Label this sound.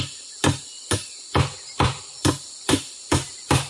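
tool strikes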